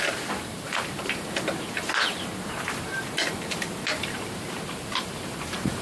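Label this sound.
cat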